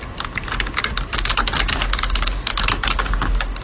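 Typing on a computer keyboard: quick runs of keystroke clicks, with a brief pause just after the start.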